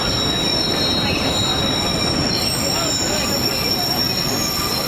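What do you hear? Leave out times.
Narrow-gauge train's steel wheels squealing against the rails as the cars round a curve.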